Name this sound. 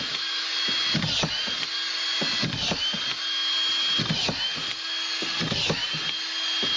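screw gun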